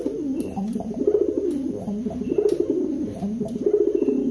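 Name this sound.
pigeon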